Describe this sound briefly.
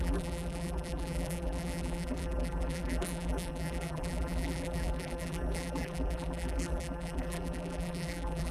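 Truck engine idling steadily, with a few faint knocks as watermelons are tossed, caught and set down on the load.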